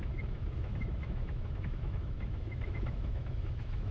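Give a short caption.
Wind buffeting the microphone with road rumble from a bike rolling over a concrete road, as a loud, steady low roar.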